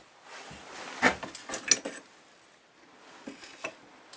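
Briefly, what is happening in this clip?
Small hard objects being handled and set down: scattered clinks and knocks.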